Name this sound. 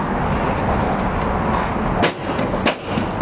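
nail gun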